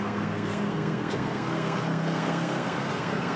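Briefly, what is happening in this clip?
Steady street traffic noise, with an engine humming close by.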